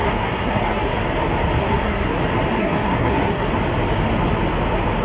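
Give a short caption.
Railway train running at the platform, a steady low rumble with a faint steady tone above it.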